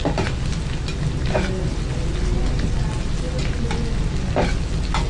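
Chopped onions and green chillies sizzling in hot oil in a steel pan as they fry toward golden, with a spatula stirring and scraping, giving a few sharp clicks against the pan.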